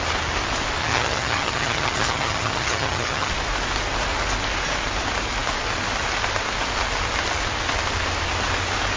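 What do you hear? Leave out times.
Steady rain falling, with single drops ticking here and there over a low, even rumble.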